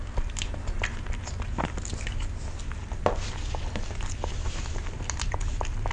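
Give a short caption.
Close-miked mouth sounds of eating soft cream cake: wet chewing and smacking with scattered small clicks, over a steady low hum.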